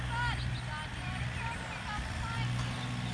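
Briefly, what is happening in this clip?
A steady low engine drone runs throughout, with short high chirps scattered over it.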